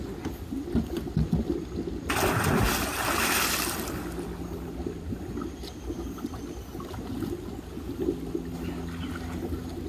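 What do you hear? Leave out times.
A person jumping off a wooden diving board into a pool.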